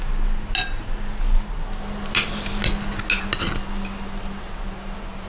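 Metal spoon clinking against a ceramic bowl: one ringing clink about half a second in, then a quick run of four close together near the middle, over a faint steady hum.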